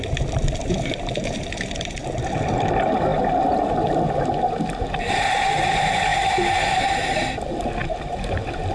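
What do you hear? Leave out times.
Scuba diver breathing underwater through a regulator.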